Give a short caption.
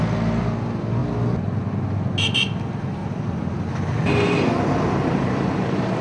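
Street traffic: a motor vehicle's engine running close by.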